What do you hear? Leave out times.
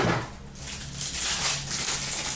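Plastic shrink-wrap and card packs crinkling and tearing as a hockey card box is unwrapped and opened by hand, a run of sharp crackles.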